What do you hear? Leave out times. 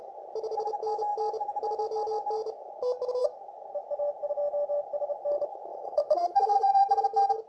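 A FlexRadio FLEX-1500 shortwave receiver on the 20-metre CW band, heard through a narrow filter: a steady band of hiss with several Morse code signals beeping at different pitches as the receiver is tuned down through the band.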